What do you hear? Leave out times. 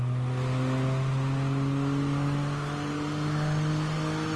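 Toyota GR Yaris's turbocharged 1.6-litre three-cylinder engine on a rolling-road dyno run, heard through a Mongoose GPF-replacement exhaust with ceramic tailpipes.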